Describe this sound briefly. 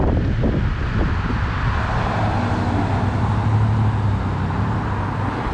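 Road traffic: a steady hum of car engines and tyres passing close by, with some wind on the camera microphone.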